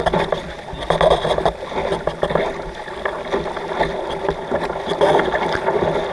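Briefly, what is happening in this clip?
Water washing against the hulls of a kayak catamaran under sail, with wind noise.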